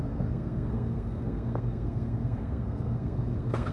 대한민국 서울특별시 서초구 방배5주택재건축지역 - Bangbae 5th Deconstruction Zone, AC Outdoor Unit
Bangbae 5th Deconstruction Zone, AC Outdoor Unit
방배5주택재건축지역 에어컨 실외기